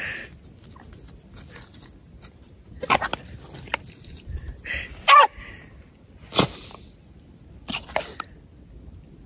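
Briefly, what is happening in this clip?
Small terrier-type dog barking at sheep through a fence.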